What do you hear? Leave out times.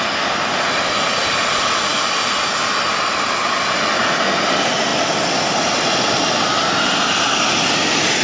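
Homebuilt gas turbine engine of a landspeed motorcycle running with a steady high whine.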